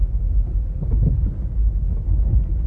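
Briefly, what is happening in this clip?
Car driving on a gravel dirt road, heard from inside the cabin: a steady low rumble of tyres and engine, with scattered sharp ticks and knocks.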